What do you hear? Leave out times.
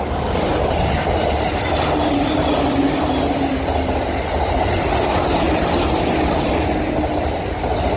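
JR electric commuter train in orange-and-green Shonan livery, with double-deck cars, passing close by at speed, its wheels running hard over the rails.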